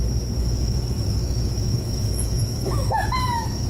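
Crickets trilling steadily at one high pitch over a low outdoor hum, with a short burst of a person's voice about three seconds in.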